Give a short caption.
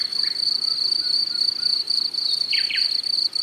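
An insect's steady, high-pitched trill runs on without a break, with short bird chirps scattered through it.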